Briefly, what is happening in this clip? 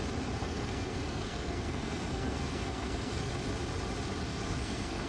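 Blower-fed waste-oil burner firing at full flame: a steady, loud rush of burning oil and forced air.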